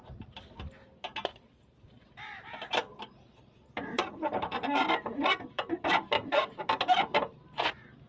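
Scissor car jack being cranked up by its handle rod: rapid metallic clicking and creaking. The clicks are scattered at first and become dense and louder about three and a half seconds in.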